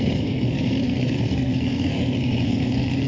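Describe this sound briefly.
Light modified pulling tractor's engine running loud and steady at a constant pitch, with no rise or fall in revs.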